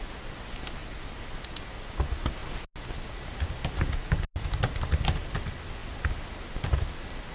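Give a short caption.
Typing on a computer keyboard: irregular keystroke clicks in short bursts.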